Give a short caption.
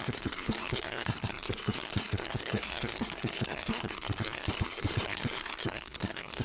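Dense barrage of fireworks.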